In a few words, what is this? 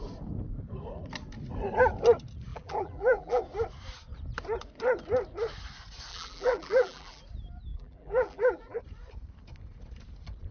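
dog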